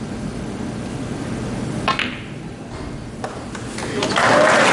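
Snooker balls clicking sharply twice in quick succession about two seconds in, as the cue ball is struck and hits another ball, followed by a couple of faint ball clicks. Then, shortly before the end, the arena crowd breaks into loud applause.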